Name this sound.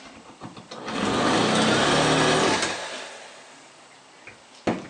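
power drill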